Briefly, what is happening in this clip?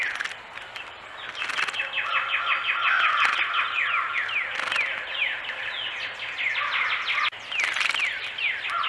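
Carolina wrens calling in long, fast series of short repeated notes, punctuated by brief splashes as a wren bathes in the bird bath.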